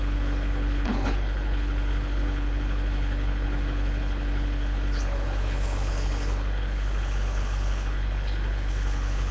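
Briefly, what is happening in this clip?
Kubota L4701 tractor's diesel engine running steadily while it powers the BH92 backhoe's hydraulics.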